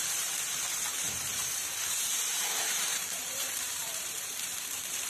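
Semolina and gram-flour snack squares sizzling in shallow oil on a nonstick tava, a steady frying hiss that swells louder for about a second around two seconds in.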